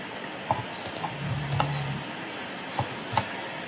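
Computer mouse clicking a handful of times at uneven intervals, over a low steady hiss, with a faint low hum for under a second near the middle.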